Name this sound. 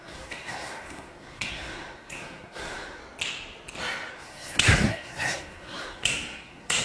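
tapping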